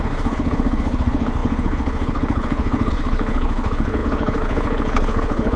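Motorcycle engine idling steadily, with a brief click about five seconds in.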